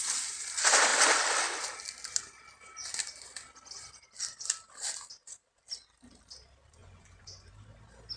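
A cast net thrown into a river, its weighted edge landing on the water with a splash about a second in, followed by scattered rustling and clicks as the line is handled.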